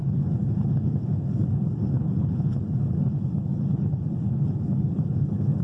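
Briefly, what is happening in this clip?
Steady low rumble of a Boeing 787-9 climbing out after takeoff: engine and airflow noise heard from inside the passenger cabin.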